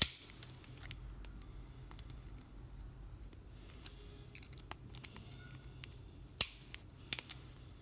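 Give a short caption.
Flush side cutters nipping and cracking away the plastic housing of a PS4 controller's analog stick module.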